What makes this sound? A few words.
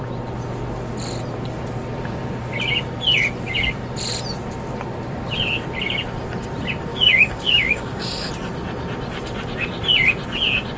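bird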